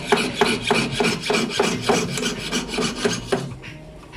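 Jeweller's piercing saw cutting a silver sheet pendant, the fine blade rasping back and forth in quick, even strokes, about four a second. The strokes stop briefly near the end.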